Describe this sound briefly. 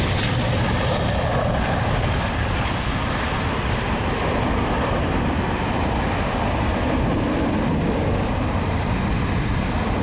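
Three vintage diesel locomotives working up a grade.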